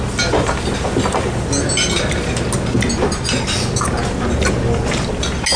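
Dining-room ambience: scattered light clinks and taps of cutlery and dishes over a steady low room hum, with a couple of sharper clinks near the end.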